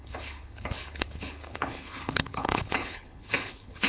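Chef's knife slicing and dicing tomatoes on a wooden cutting board: irregular knocks of the blade against the board.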